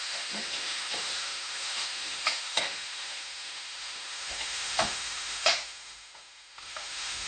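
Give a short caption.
Curry-seasoned oxtail pieces sizzling in hot oil in a metal pot, stirred with a metal spoon that clicks and scrapes against the pot now and then.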